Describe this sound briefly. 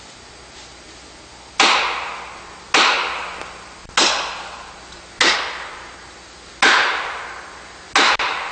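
Hammer blows driving a felling wedge into a tree's cut to tip it over.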